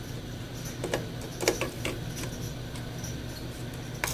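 A few light clicks and taps of small smartphone parts and a hand tool being handled on a workbench, the loudest click near the end, over a low steady hum.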